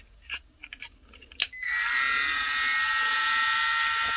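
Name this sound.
rotary tool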